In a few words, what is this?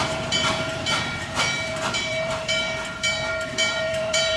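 steam locomotive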